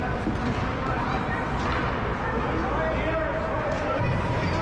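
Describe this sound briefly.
Ice rink ambience during a youth hockey game: spectators and players talking and calling out, with scattered knocks of sticks and puck on the ice and boards.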